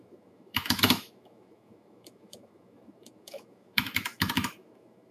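Computer keyboard typing in short, scattered bursts of keystrokes, the loudest groups about half a second in and around four seconds in.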